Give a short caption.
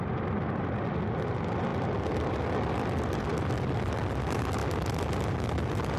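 Orbital Sciences Antares rocket exploding and burning on the launch pad: a loud, steady, deep rumble with dense crackling on top.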